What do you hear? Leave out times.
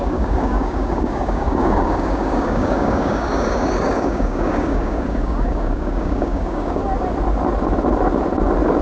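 Steady rushing noise of skiing downhill: skis sliding over groomed, packed snow, mixed with wind on the microphone.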